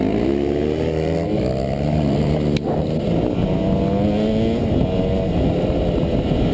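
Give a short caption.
Dirt bike engine heard from the rider's helmet, pulling up through the gears.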